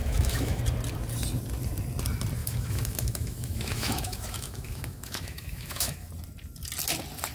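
Open wood fire of dry twigs and branches crackling, with irregular sharp pops and snaps and a louder snap about seven seconds in. A low rumble sits under it for the first three seconds.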